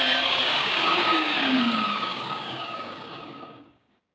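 Electric miter saw's motor and blade running, then spinning down after the trigger is released. The whine falls steadily in pitch and fades out about four seconds in.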